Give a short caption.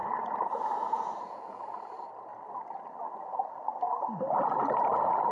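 Scuba diver breathing underwater through a regulator.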